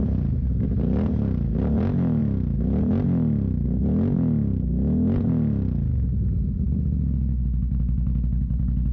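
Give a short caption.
Can-Am Renegade 1000 XXC quad's V-twin engine idling and being revved repeatedly.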